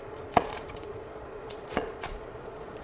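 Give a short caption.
Cleaver slicing through a deep-fried five-spice roll on a bamboo cutting board: a few sharp knocks of the blade on the board.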